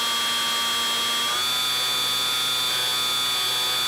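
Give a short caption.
Bixler 3 model plane's electric pusher motor and propeller whining steadily in flight.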